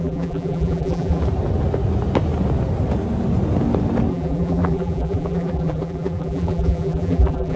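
Wind of a snowstorm blowing steadily, deep and rough, with faint held tones a few seconds in.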